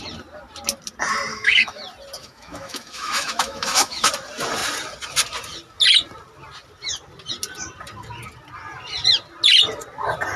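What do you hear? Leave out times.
Budgerigars chirping.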